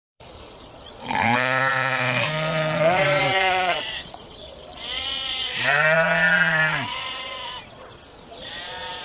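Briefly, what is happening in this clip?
Sheep bleating, one call after another at varied pitches, some low and some higher and quavering, starting a moment in.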